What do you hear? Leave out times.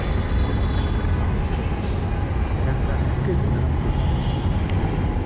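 Plastic-wrapped bundles being handled and set down on a pile.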